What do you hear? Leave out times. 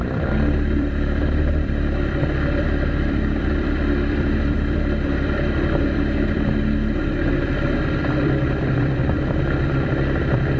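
Outboard jet motor of an inflatable boat running under way, with water rushing along the hull.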